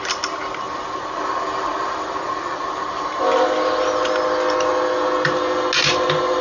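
A steady multi-note train horn chord starts about three seconds in and holds for about three and a half seconds before cutting off. A few light clicks come earlier, and a sharp knock as the plastic model locomotives are handled is the loudest sound, near the end of the horn.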